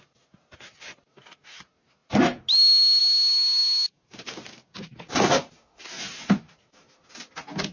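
A small handheld electric vacuum pump on a vacuum storage bag runs for about a second and a half with a steady high-pitched whine that rises briefly as it starts. A loud thump comes just before it, and scattered rustles and knocks of plastic being handled come before and after.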